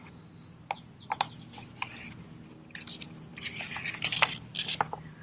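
Pages of a hardcover picture book being turned and handled: a few sharp paper clicks, then a stretch of crinkly rustling as the page is turned over and smoothed flat.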